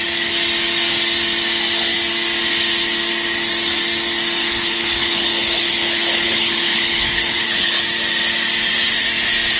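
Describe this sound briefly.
Pressure washer running steadily, a constant hum with a few held tones, under the loud even hiss of a foam cannon spraying soap foam.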